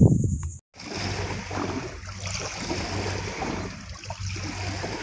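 Small waves lapping and trickling against shoreline rocks, a steady gentle wash that starts about half a second in.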